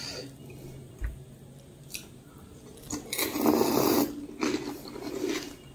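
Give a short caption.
Close-miked chewing of pani puri: the crisp, hollow puri shells crunching with irregular clicks and crackles.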